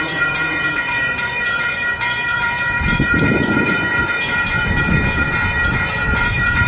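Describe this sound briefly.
Union Pacific passenger train's diesel locomotive approaching and passing: its air horn sounds a long, steady chord from a distance.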